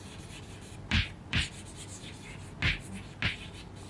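Chalk writing on a chalkboard: four short sharp taps of the chalk against the board, the first about a second in and the last about three and a half seconds in, with faint scratching between.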